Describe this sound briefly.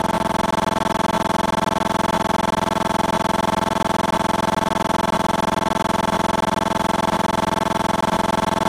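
A steady, unchanging hum made of several fixed tones at an even level.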